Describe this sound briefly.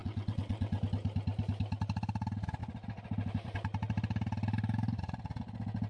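Royal Enfield Bullet Standard 350's single-cylinder engine running through an aftermarket Omesh Superfine silencer that has two baffles instead of the stock five.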